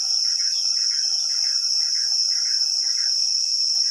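Steady, high-pitched insect chorus, with a second chirping call pulsing about twice a second underneath.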